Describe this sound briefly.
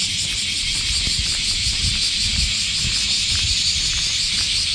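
Cicadas singing, a steady dense high-pitched drone with a fine pulsing texture, over soft irregular low bumps.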